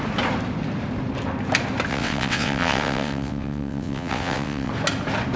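A low steady drone with scattered light clicks and crackles.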